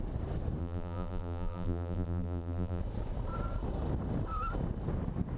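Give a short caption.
Small motorcycle riding down a gravel track: a steady rush of wind buffeting the mounted camera's microphone over the bike's running and rolling noise.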